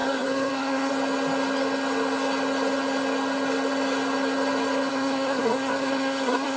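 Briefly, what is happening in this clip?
Hot-air popcorn maker running: its fan motor gives a steady hum over a rush of blown air.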